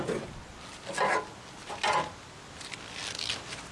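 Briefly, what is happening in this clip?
Pickup truck's sheet-metal bed side panel being pulled loose from the frame by hand.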